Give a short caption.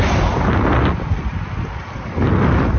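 Wind buffeting the microphone of a camera carried on a moving bicycle.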